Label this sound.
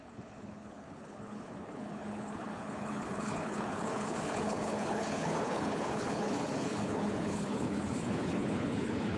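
freight train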